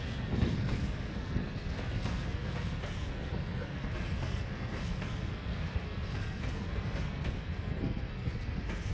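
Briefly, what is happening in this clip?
A freight train of empty open-top coal wagons rolling past close by. The wheels go clickety-clack over the rail joints in a steady rattling rumble.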